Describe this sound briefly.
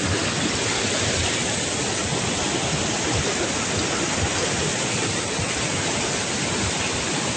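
Mountain stream rushing and cascading over boulders, a steady rush of water.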